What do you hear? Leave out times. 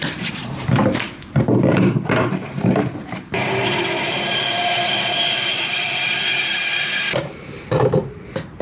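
Workshop assembly sounds: clicks and knocks of hard plastic parts being handled and fitted.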